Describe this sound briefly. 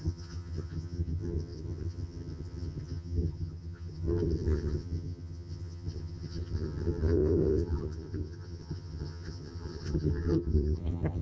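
Water moving around the camera, heard from underwater as a loud, muffled low rumble with occasional brief clicks.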